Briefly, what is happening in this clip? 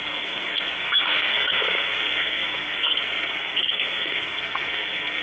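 Barn owls shifting and scratching inside a wooden nest cavity.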